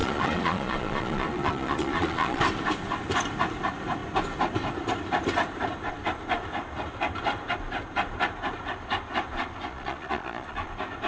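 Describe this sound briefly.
Single-chimney Castle class 4-6-0 steam locomotive No. 7017 'G.J. Churchward' working hard with a heavily loaded express, its exhaust beating rapidly and evenly. The beats fade steadily as the engine pulls away.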